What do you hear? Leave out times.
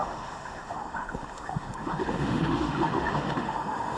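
A scuba diver's regulator breathing, heard underwater.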